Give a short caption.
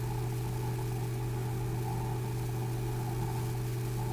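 A steady low hum with a few fainter steady tones above it, unchanging throughout.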